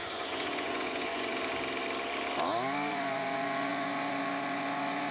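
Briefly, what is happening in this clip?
Small two-stroke string trimmer engine running and being throttled.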